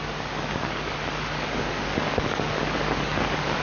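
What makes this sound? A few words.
film hiss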